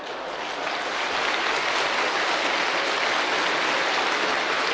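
Large audience applauding, swelling over about the first second and then holding steady.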